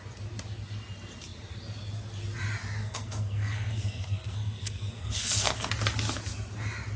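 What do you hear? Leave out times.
A bird calling repeatedly, short calls at uneven intervals, over a steady low hum.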